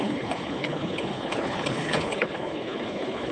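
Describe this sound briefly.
Car driving on a snow-covered road, heard from inside the cabin as a steady road and engine noise.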